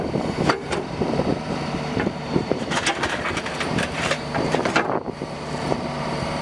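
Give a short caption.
Kubota KX71-3 mini excavator travelling on rubber tracks over gravel: the diesel engine runs steadily under frequent crunching of stones and knocks from the undercarriage. The right track makes a popping, not-quite-smooth noise, which the seller takes for something out of adjustment or a bearing.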